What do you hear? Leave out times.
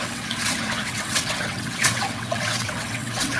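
Water splashing, trickling and dripping as leafy greens are swished and lifted out of a large aluminium basin of water by hand, in irregular small splashes.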